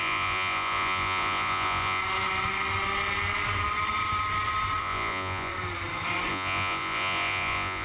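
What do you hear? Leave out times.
A 100cc two-stroke kart engine at racing speed, heard onboard. Its pitch drops each time the driver lifts for a corner and climbs again as he accelerates out.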